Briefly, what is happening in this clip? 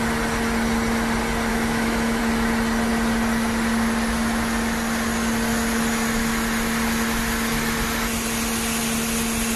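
A high-pressure breathing air compressor runs steadily under load with a constant hum as it fills an EEBD air cylinder toward 200 bar.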